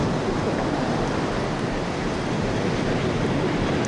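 Steady wind blowing over an outdoor microphone, an even rushing noise with no distinct events.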